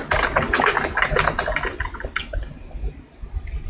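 Typing on a computer keyboard: a quick run of key clicks over the first two seconds, then a few scattered keystrokes.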